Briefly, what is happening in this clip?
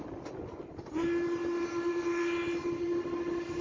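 Chesapeake & Ohio #1309, a 2-6-6-2 Mallet steam locomotive, first heard running with its train.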